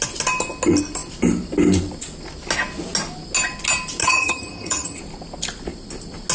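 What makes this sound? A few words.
cutlery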